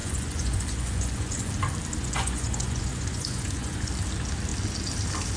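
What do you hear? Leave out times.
Tilapia fillets shallow-frying skin-side down in oil heated to its smoking point, with a little garlic.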